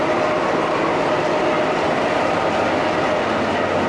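Narrow-gauge diesel locomotive running steadily beside the platform, a constant droning hum with a steady tone held through it.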